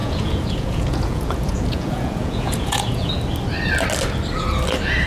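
A Doberman chewing raw chicken, with a handful of sharp clicks of teeth and jaw, the loudest about four and five seconds in, over a steady low rumble.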